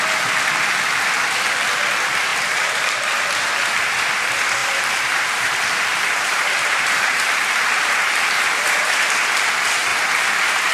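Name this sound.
audience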